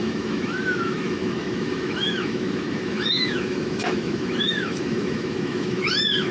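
A newborn kitten's high-pitched mewing squeaks, about six short calls that rise and fall, played back from a film over computer speakers. There is a sharp click about three and a half seconds in.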